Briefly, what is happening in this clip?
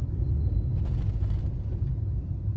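Car cabin noise while driving through town traffic: a steady low rumble from the car's engine and tyres, with a few brief high-pitched beeps now and then.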